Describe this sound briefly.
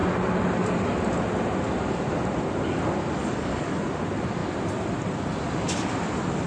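Road traffic noise, swelling as a heavy vehicle with a low engine hum passes and fading away again.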